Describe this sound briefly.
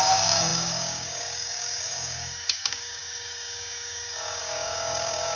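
Milling machine end mill cutting the metal spike of a warhammer head.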